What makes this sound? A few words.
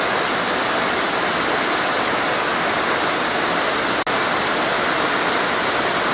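rain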